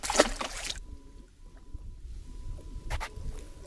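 A smallmouth bass let go over the side of a kayak, splashing into the lake in one short burst about a second long. After it, a low wind rumble and a single click near the end.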